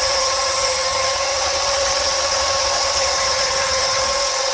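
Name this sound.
angle grinder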